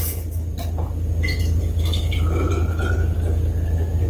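Hot custard poured from a jug into a stainless-steel vacuum flask: a faint pour, with a faint tone rising slightly in pitch in the second half as the flask fills. A low steady hum lies underneath.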